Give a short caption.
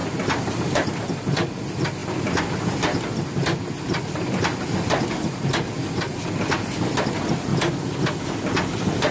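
2001 Wohlenberg Quickbinder perfect binding machine running with a steady hum.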